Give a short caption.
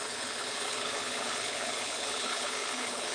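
Power tool running steadily while sanding a metal motorcycle bar-end weight, a continuous rasping grind over a low motor hum. It starts abruptly.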